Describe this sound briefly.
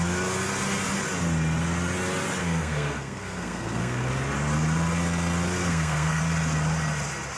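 Vintage John Deere snowmobile's two-stroke engine revving up and down over and over as it ploughs through deep powder, under a loud rushing hiss of wind and snow.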